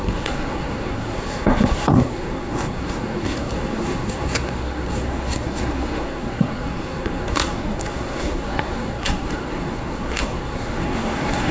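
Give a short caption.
Restaurant kitchen work: a steady low hum under scattered light clicks and a few sharp knocks.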